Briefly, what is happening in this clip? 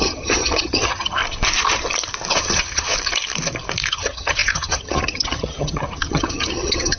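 Close-miked eating sounds: chewing with crisp crunches and wet, squishy mouth sounds as chole and bhatura are bitten and chewed, coming in irregular crackling bursts.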